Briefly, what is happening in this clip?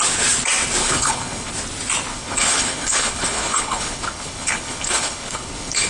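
A person chewing fried food, onion ring, close to the microphone: irregular crackly clicks and wet mouth sounds.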